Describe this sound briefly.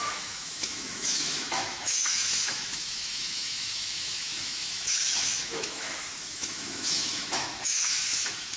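Pneumatic popcorn-cup filling and sealing machine running.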